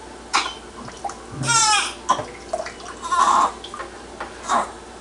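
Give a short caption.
Water splashing and sloshing in a kitchen sink as a newborn baby is washed by hand, in short irregular splashes.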